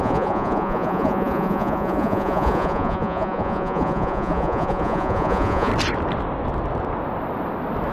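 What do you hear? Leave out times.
Loud, steady roar of big whitewater rapids rushing and crashing around a kayak.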